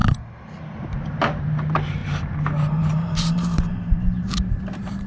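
Hand tools and bolts clicking, tapping and scraping against a motorcycle's metal fender-eliminator bracket, with a couple of heavy thumps near the start. A steady low hum runs beneath from about a second in.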